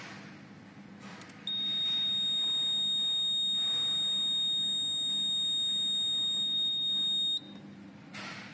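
A fire alarm control panel's trouble buzzer sounds a loud, steady, high-pitched beep for about six seconds, then cuts off suddenly. It signals a trouble condition: a ground (earth) fault on the panel. A few light handling knocks come before it.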